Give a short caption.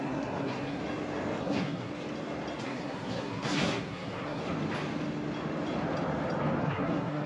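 Serengeti Express park train running past close by: a steady rumble of the cars with the wheels clicking and clattering over the rails.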